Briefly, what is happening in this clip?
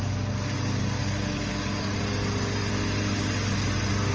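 Commercial lawn mower engine running steadily while mowing, a constant hum that swells and eases a little as the mower moves about the lawn.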